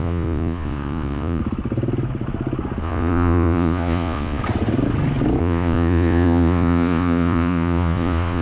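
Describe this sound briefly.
Off-road motorcycle (dirt bike) engine running hard, its pitch rising and falling again and again as the throttle is opened and closed on a twisty trail.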